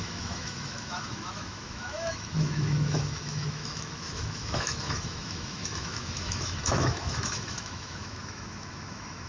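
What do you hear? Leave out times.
Car driving along a road, heard from inside the cabin: a steady rumble of engine and tyres.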